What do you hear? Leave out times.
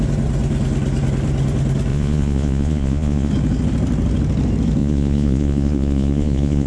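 Motorcycle engine idling steadily.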